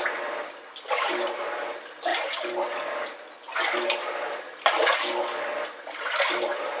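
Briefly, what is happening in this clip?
Top-loading washing machine agitating.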